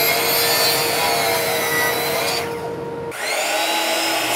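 12-inch Bosch sliding miter saw running and cutting a walnut block at 45 degrees. A little after three seconds in the sound drops out for about half a second, then the saw's motor spins up again with a rising whine.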